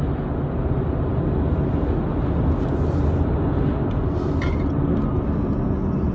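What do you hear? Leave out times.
Car on the highway heard from inside the cabin: a steady low rumble of road and engine noise.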